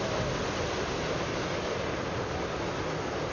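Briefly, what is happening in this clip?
Steady, loud roar of a hot air balloon's propane burner firing into the envelope during inflation.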